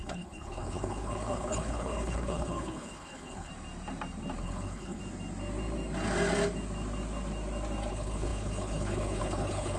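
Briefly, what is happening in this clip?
JCB 3DX backhoe loader's diesel engine running under load, its sound rising and falling as the machine works.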